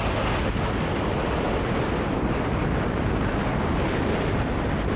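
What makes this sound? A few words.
wind noise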